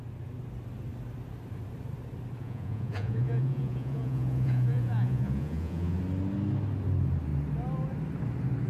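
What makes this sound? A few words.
car engine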